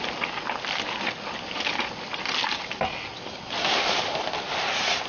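Wooden paddle stirring bran mash for pig feed in a large aluminium pot over a wood fire: scattered clicks and knocks, one sharp knock about three seconds in, then a rushing swish for about a second and a half.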